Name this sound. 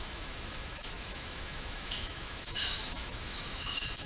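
computer mouse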